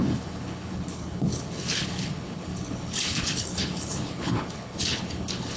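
A puppy playing tug with a toy on the floor: scattered short rustles, taps and a few thumps as it pulls, with a cluster of rustling about halfway through.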